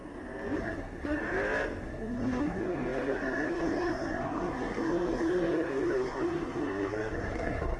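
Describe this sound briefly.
Burnout cars' engines held at high revs while the rear tyres spin and smoke in a burnout. The steady high engine note drops and climbs back up several times, over a rumbling noise.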